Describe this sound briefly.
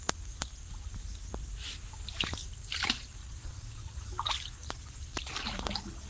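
Hand paddle dipping and pulling through still canal water from a small boat.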